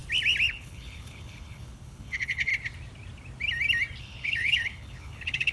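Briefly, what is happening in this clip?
Songbirds singing and chirping.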